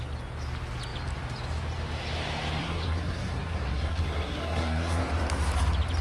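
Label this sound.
diesel engine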